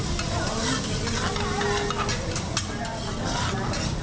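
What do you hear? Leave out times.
Food sizzling on a teppanyaki griddle, with frequent sharp clicks and scrapes of metal spatulas against the steel plate.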